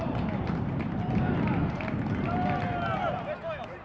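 Shouts and calls from football players and spectators, heard through pitch-side match audio over a steady low rumble of outdoor noise.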